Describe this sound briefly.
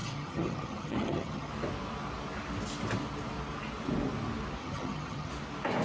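Scattered knocks and clunks as a wooden desk carcass is wheeled on a furniture dolly.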